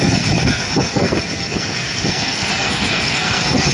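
Indian Railways diesel locomotive hauling a passenger train on its approach, a steady low rumble mixed with irregular low thumps. A faint steady high tone sits underneath.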